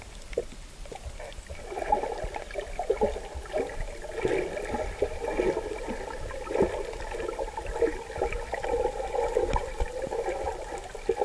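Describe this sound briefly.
Underwater water noise: continuous gurgling and churning.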